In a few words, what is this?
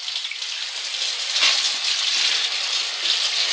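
hiss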